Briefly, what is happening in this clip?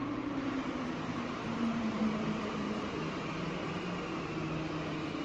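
Alstom NS-16 metro train arriving and braking to a stop.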